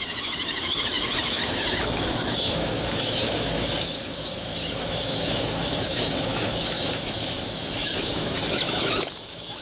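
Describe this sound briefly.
Electric motor and gear drivetrain of a radio-controlled rock crawler whining at a high pitch as it crawls over rocks.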